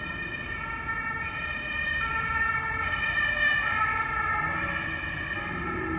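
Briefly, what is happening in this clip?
Emergency vehicle siren sounding continuously, switching back and forth between two pitches, over a low traffic rumble.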